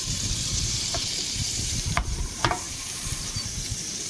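Melted butter sizzling in a frying pan on a portable gas stove, a steady frying hiss, with a few light clicks about one to three seconds in.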